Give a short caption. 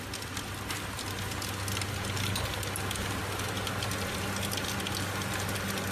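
Fat and juices sizzling and spitting around a whole chicken roasting in an oven.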